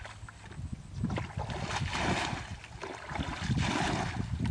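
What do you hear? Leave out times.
Muddy ditch water being bailed out with a plastic bucket.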